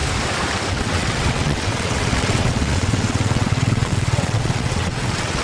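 Shallow floodwater rushing and splashing over a road. A low fluttering rumble swells between about two and a half and four and a half seconds in.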